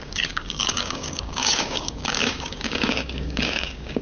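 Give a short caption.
Close-miked eating of raw vegetables in peanut sauce: a run of crisp, crunching bites and chewing, irregular and unbroken.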